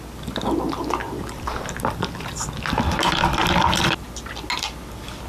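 Small dog crunching and chewing a hard treat taken from a hand, with faint clicks at first and a run of crunches about three seconds in.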